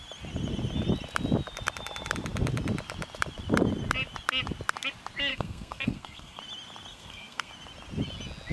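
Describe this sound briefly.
A pair of black-footed albatrosses dancing in courtship: rapid runs of bill clacking mixed with whistling, braying calls.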